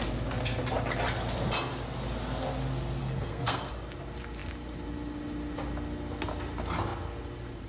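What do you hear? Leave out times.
Rotary-plate garbage truck packing: the engine hums steadily while a hydraulic whine comes and goes as the rotating plate cycles.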